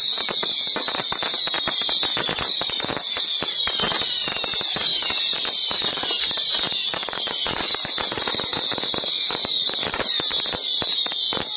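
Hundreds of bottle rockets going off at once: a dense mass of overlapping falling whistles over rapid, unbroken crackling pops.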